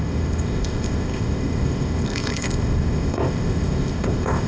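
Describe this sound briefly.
Olive oil going into a stainless-steel bowl.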